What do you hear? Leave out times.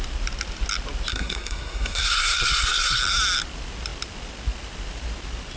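Fishing reel ticking with a few scattered clicks.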